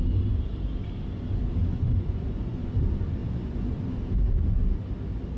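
Road noise of a car driving on a wet road, heard from inside the cabin: a steady low rumble of engine and tyres that rises and falls unevenly.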